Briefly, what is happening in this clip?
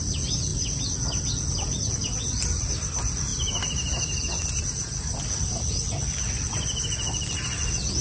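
Countryside ambience: insects drone steadily on one high note over a low rumble.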